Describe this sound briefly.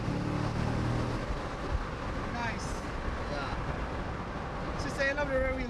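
Chevrolet Corvette's 6.2-litre V8 heard from inside the cabin during a full-throttle pull.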